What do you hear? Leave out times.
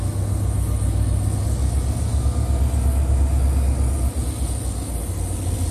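Diesel switcher locomotive's engine running as it slowly pulls a string of cars closer, a low rumble that grows steadily.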